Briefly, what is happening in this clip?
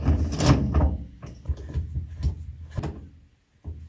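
Handling noise of metal on metal: channel lock pliers clicking and knocking against the threaded couplings of braided steel water supply hoses as they are screwed onto a washer's inlet valves and tightened. It comes in several bursts with short pauses between them.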